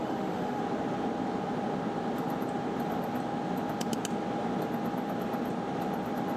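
Orion LZR 100 benchtop laser welder running with a steady fan-like rush and hum. Several short trains of faint, rapid ticks, about nine a second, mark the laser pulsing on a white gold ring to melt out casting porosity, and a brief cluster of sharp clicks comes about four seconds in.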